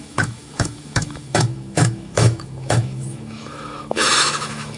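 Slow typing on a computer keyboard: about eight separate keystrokes, a little more than two a second, over the first three seconds. A short hiss follows about four seconds in.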